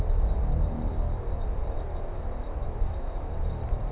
Utena, Lithuania, in the tubes
two metallic tubes found. two small omni mics. wind and snow.